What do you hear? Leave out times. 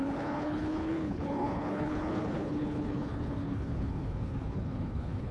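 Honda CBR1000RR sport bike's 999 cc inline-four running under way.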